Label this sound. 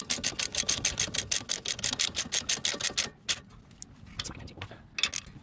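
ratchet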